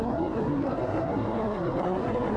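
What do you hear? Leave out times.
Loud, steady rushing of airflow over the onboard camera's microphone on an RC motor glider in flight.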